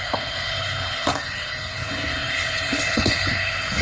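Battery spot welder's steady electrical hum and thin whine, with a few sharp snaps as weld pulses fire through a nickel strip on an 18650 cell. The loudest pair of snaps comes about three seconds in.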